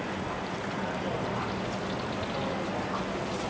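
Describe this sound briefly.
Eggs frying in hot oil in a wok over a gas burner: a steady sizzle.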